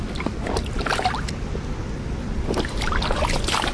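Short splashes and scrapes in shallow tide-pool water as someone wades and works a small hand rake among rocks: a cluster about a second in and a louder one near the end, over a steady low wind rumble on the microphone.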